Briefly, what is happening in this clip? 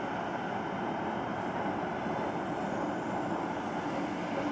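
Jet engines of Blue Angels F/A-18 Hornets running on the ground: a steady, loud rush of noise with a faint whine.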